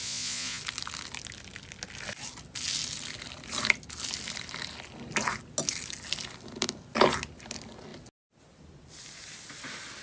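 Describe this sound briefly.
Hands squeezing, pressing and poking slime: wet squishing broken by many short sharp pops and longer stretches of dense crackling.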